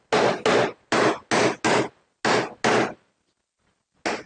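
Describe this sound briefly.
Wooden mallet knocking a refrigerator's sheet-metal cover panel down into place.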